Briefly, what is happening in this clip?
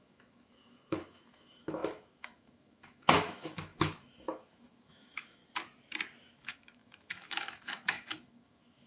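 A4Tech X7 G800V plastic gaming keyboard being handled.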